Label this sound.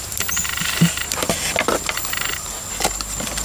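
mortar and pestle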